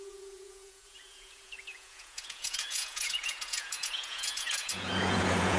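A singing bowl's ringing tone fades away, giving way to birds chirping and a run of quick ticks in a street. About five seconds in, a car approaches and grows loud at the end.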